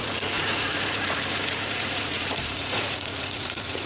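Rice and garlic frying in oil in a stainless steel pot, a steady sizzle with small crackles as the rice is toasted before the water goes in. A low steady hum sits underneath.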